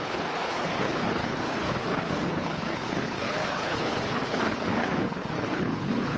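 Strong storm wind buffeting the microphone over heavy surf breaking: a steady, loud rushing noise that swells and eases.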